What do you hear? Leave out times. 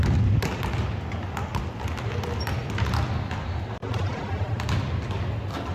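Basketballs bouncing on a hardwood gym floor: irregular thuds from several balls being dribbled at once.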